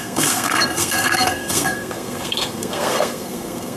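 Crisp fried mathri pieces clinking and rattling against a ceramic bowl as a hand tosses them in spice masala, each knock leaving a short ring from the bowl. Several clinks come in the first two seconds, then softer rustling.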